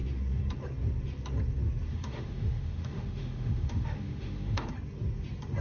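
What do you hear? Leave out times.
Corn tortillas frying in shallow oil in a skillet, with irregular sharp clicks and ticks as a metal fork turns them against the pan. A steady low rumble runs underneath.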